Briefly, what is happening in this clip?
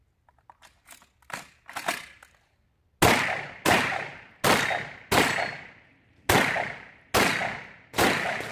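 A shot-timer beep.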